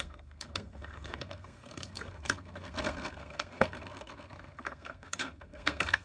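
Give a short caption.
A clear plastic zip case of felt-tip markers being handled: the plastic rustles and crinkles while the markers click against each other and the case.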